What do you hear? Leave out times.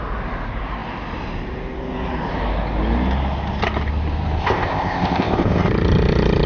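A 1970 Honda Z50A minibike's small single-cylinder four-stroke engine runs as the bike pulls away under way, getting steadily louder as it picks up speed.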